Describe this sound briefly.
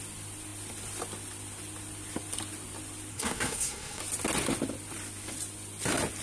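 Hard plastic storage baskets knocking and scraping against each other as they are handled, with the crinkle of a plastic wrapping bag, in irregular sharp clatters about a dozen times over a steady low hum.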